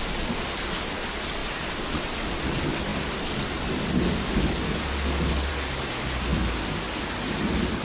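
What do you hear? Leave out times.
Heavy rain falling steadily, with low rolls of thunder.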